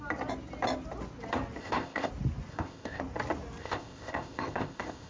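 Irregular clicks, knocks and clatter of objects being handled, with faint voices in the background; the sound cuts out for an instant near the end.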